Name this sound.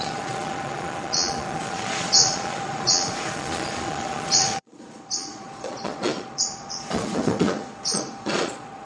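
finch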